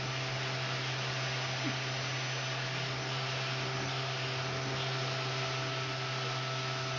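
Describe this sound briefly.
Vacuum cleaner running steadily, its hose nozzle being stroked through a cat's long fur.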